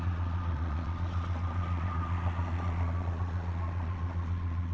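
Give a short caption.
Union Pacific diesel locomotive pushing at the rear of a loaded coal train, its engine rumbling steadily as it rolls away and slowly fades.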